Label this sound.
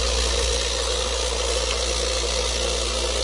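rock tumbler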